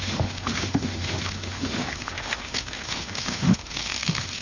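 Water splashing and sloshing in quick, uneven bursts as a horse plays in it.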